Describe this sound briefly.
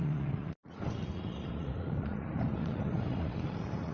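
Steady road and engine rumble of a car driving through city traffic, heard from inside the cabin.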